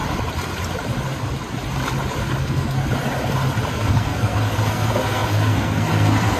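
Small waves breaking and washing over the stones of a rocky reservoir shore: a steady surf.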